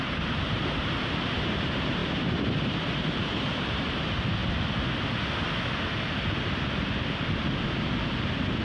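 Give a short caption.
Ocean surf breaking offshore and washing up a flat sandy beach, a steady rushing wash.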